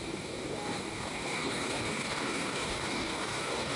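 Small waves breaking and washing on the beach: a steady surf hiss that swells slightly about halfway through.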